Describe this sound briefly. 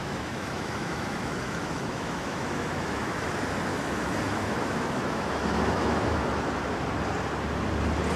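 City road traffic.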